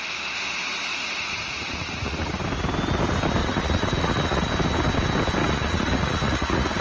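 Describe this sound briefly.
Small 50 mm model jet turbine (13 N thrust) running on a test stand, with a high whine over a jet roar.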